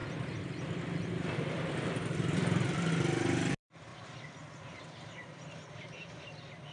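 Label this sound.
engine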